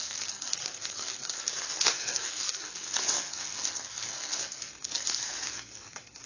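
Clear plastic bag crinkling as hands work a cloth face mask out of it. The crinkling thins to a few scattered crackles about five and a half seconds in and stops near the end.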